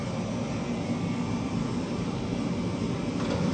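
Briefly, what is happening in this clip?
Wiesheu bakery oven running its automatic cleaning program: water spraying and splashing inside the baking chamber against the glass door, over a steady machine hum.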